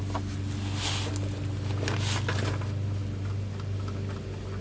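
Hand work on a metal oil cooler line fitting at the engine block: a few brief rustling swishes and small metal clicks as it is positioned, over a steady low hum.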